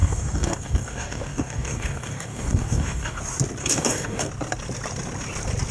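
Wind buffeting the microphone and water lapping at an inflatable boat, with scattered knocks and rattles, several of them close together about four seconds in.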